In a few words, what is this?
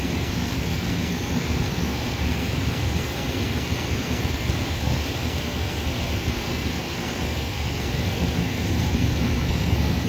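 jet engine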